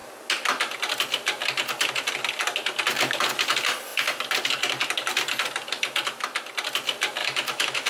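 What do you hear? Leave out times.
Fast typing on a computer keyboard.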